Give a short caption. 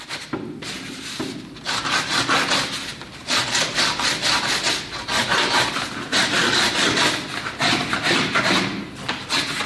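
Fountain pen nib scratching across rough, heavy drawing paper in quick runs of hatching strokes, with short pauses between runs.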